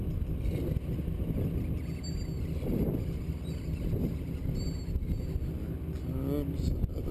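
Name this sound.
boat engine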